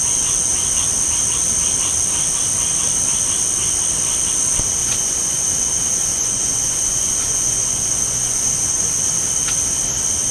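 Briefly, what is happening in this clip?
Night insect chorus.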